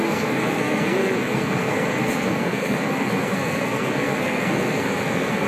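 Steady, even rushing noise of a two-section SPX cooling tower running, its fans and falling water.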